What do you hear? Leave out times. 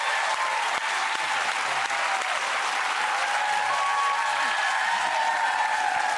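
Studio audience applauding, with cheers and whoops over dense, steady clapping.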